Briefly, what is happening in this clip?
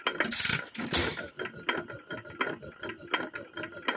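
6hp Associated single-cylinder hit-and-miss engine running.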